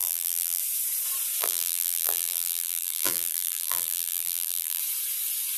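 Mutton pieces and sliced onions sizzling in hot oil in a pot while being lightly browned (bhuna) together. A spoon stirring them knocks and scrapes against the pan about five times in the first four seconds, loudest a little past three seconds.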